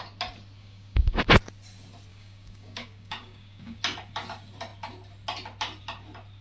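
Irregular clicks and light knocks from a hand working the joystick of a G-Matronix R30+ autorefractometer, with two louder knocks about one and a half seconds in, over a steady low hum.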